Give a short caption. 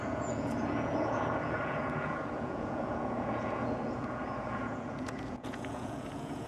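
Helicopter flying past overhead, its rotor and engine noise fading steadily as it moves away.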